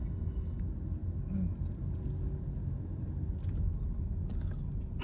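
Steady low rumble of a car driving slowly, heard from inside the cabin, with a faint steady hum above it. A short vocal sound comes near the end.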